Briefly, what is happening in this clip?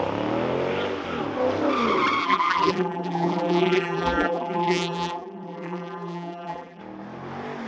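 Car doing donuts: its engine revving up and down over and over as the rear tyres spin and screech on the asphalt.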